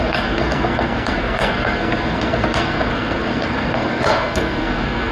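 Irregular small clicks and ticks as a screwdriver turns a screw into the plastic rear case of a Sony clock radio, the loudest about one and a half, two and a half and four and a half seconds in.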